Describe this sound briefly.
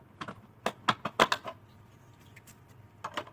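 Irregular clicks, taps and rustles from hands handling a nylon-webbing bottle holder clip with a plastic buckle and snap button while fitting it around the neck of a plastic soda bottle.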